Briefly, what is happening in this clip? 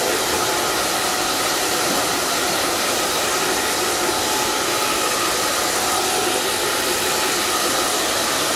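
Hand-held hair dryer running steadily, blowing air through damp hair as it is dried and styled by hand.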